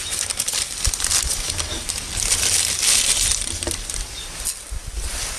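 Crackling and crinkling of a small wood fire catching in a stainless-steel twig stove, busiest in the middle, with one sharp snap near the end, over a low rumble of wind on the microphone.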